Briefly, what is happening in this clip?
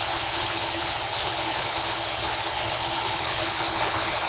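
Large vertical band saw ripping rain tree timber: a loud, steady, high-pitched hiss and squeal of the blade cutting through the wood.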